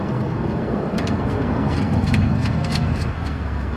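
A motor vehicle's engine rumbling close by, growing louder to a peak a little past halfway and then easing off. A few faint metal clicks come from a nut and bolt being handled on the antenna bracket.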